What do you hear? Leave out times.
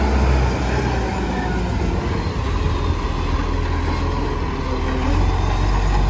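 Side-loader garbage truck's diesel engine running while its hydraulic lift arm tips a wheelie bin, with a few sharp knocks from the bin and arm.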